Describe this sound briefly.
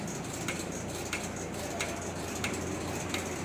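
Factory conveyor line running.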